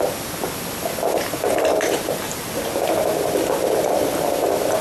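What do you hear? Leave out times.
Small hard ball rolling and bumping across a laminate floor as a cat pushes it with its nose, an uneven rattling rumble with a few sharp clicks.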